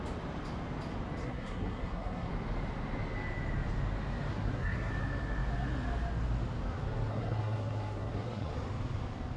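City street traffic noise with a vehicle's low rumble swelling in the middle and a thin high whine from about one and a half seconds in to about six and a half seconds in.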